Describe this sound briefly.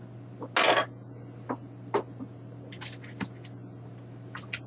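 Plastic action figures clicking and knocking against each other and the sides of a plastic storage tote as they are put down and rummaged through: a scatter of light clicks.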